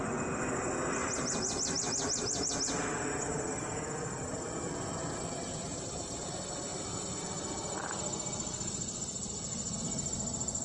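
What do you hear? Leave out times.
Insects calling in a summer meadow: a steady high trill throughout.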